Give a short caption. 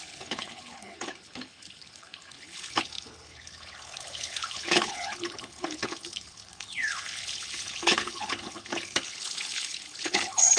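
Water gushing and splashing from a hand pump's spout as goat intestines are rinsed by hand under the stream.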